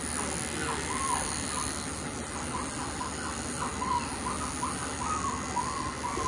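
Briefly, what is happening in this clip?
Electric dog grooming clipper running steadily as it trims hair along a Scottish Terrier's ear.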